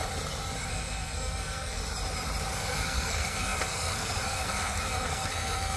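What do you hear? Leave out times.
Huina remote-control excavator running, a steady mechanical hum from its motors as the boom and bucket are worked.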